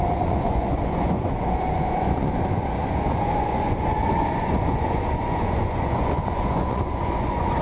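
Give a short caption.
Go-kart engine running at speed.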